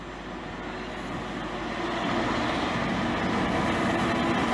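Class 66 diesel-electric freight locomotive, with its two-stroke EMD V12 engine, approaching at speed with its wagons. The engine and wheel-on-rail rumble grow steadily louder as it nears.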